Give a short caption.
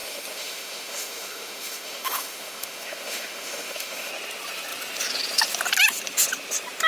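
Fire crackling and popping around a small plastic toy burning on a log.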